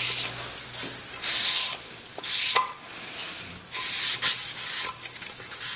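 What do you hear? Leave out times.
Cloth wiping over the damp surface of a wooden cutting board in a series of short rubbing strokes, spreading the misted water that raises the grain before final sanding. A faint steady low hum runs underneath.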